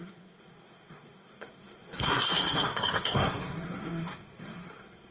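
A heavy cast-iron metal lathe tipping over and landing: a sudden loud clanging crash about two seconds in with metallic ringing, a second hard impact about a second later, then rattling that dies away.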